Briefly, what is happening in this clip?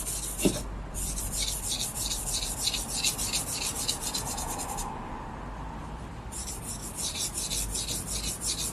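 Charcoal stick scratching across drawing paper in quick, rhythmic back-and-forth hatching strokes, shading in a dark area, with three short pauses.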